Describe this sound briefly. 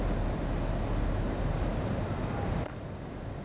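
Steady urban background rumble of city traffic, with no distinct events.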